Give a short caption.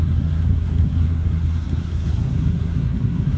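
An engine running steadily at a constant low pitch.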